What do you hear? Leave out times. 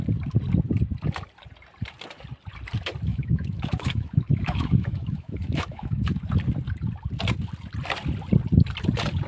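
Wind buffeting the microphone in uneven low gusts, with small clicks and rustles of hands handling fishing line and a stone sinker.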